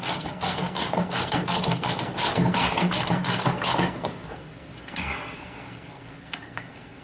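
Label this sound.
ratchet wrench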